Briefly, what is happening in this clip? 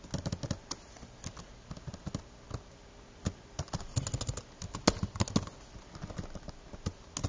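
Computer keyboard typing in short irregular runs of keystrokes with brief pauses between them.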